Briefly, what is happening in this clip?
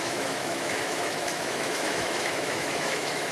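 Steady rain falling, a dense, even hiss that holds the same level throughout.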